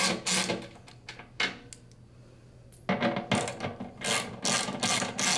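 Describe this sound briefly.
Ratchet wrench with a 3/8-inch socket backing out the blower motor's bracket mounting screws.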